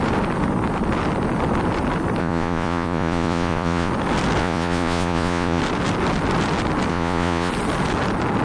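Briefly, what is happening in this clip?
Steady wind rushing over the microphone of a camera on the move along a road, with a vehicle's running noise mixed in.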